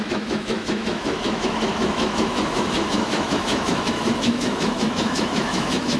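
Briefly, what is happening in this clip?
HO-scale model trains running on the layout.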